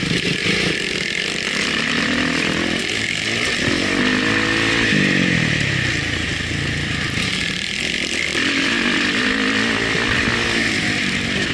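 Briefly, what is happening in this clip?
Motocross dirt bike engine heard on board, revving up and dropping back over and over as the rider works the throttle and gears through the track, with a steady rush of wind and track noise over it.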